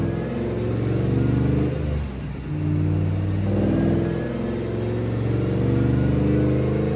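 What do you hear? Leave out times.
Supercharged LS V8 engine of a Chevrolet C10 pickup running and revving, with a faint rising whine.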